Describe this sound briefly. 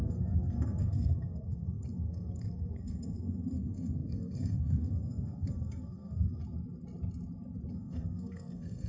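Car driving, heard from inside the cabin.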